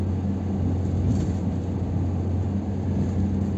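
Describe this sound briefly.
Scania R500 truck's diesel engine and road noise heard inside the cab while driving.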